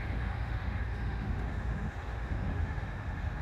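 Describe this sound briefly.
Truck-mounted mobile crane's diesel engine running steadily under load while it hoists a commercial HVAC unit.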